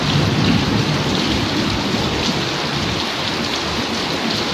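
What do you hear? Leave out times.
Steady rain falling, a dense hiss of many small drop ticks.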